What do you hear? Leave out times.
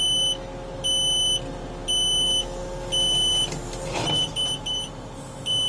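JCB backhoe loader's engine running under load with a hydraulic whine as the machine lifts and pushes itself along on its excavator arm and front shovel in debog mode.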